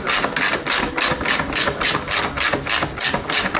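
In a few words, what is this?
ratchet wrench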